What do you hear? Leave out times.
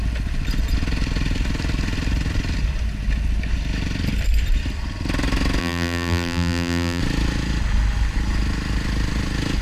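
A Yamaha dirt bike's engine running under way, its note shifting as the throttle is worked, over a heavy low rumble of wind on the camera microphone.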